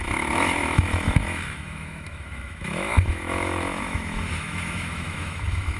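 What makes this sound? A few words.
dirt bike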